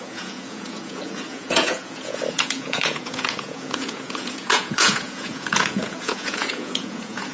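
Hard plastic clicks and taps from handling a FlySky FS-GT3C radio transmitter as its battery pack is seated and the battery cover is fitted back on: a scatter of sharp clicks, loudest around four and a half seconds in.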